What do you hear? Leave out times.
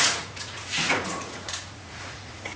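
Kitchen handling noises from a metal loaf pan lined with baking paper.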